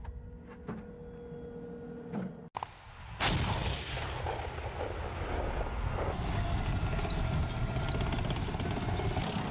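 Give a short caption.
M1 Abrams tank 120 mm main gun firing.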